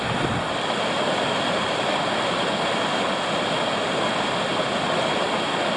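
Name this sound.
stream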